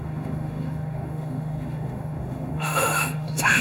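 A steady low hum, then about three seconds in a man's voice lets out a delighted exclamation, 'ja'.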